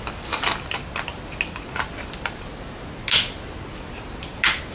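Small plastic clicks and taps of dice tower kit parts being handled and fitted together, then two loud, sharp clicks about three and a half seconds and four and a half seconds in as the dice ramps are pushed into their slots in the front piece.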